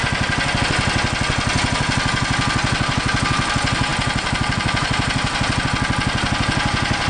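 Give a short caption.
Prototype snowmobile's 13 hp four-stroke engine idling steadily.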